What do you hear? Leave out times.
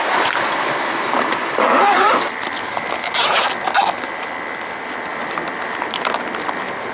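Hands rummaging through a tackle bag and unzipping a small zippered float case, a run of short rustles, scrapes and clicks, some of them sharp.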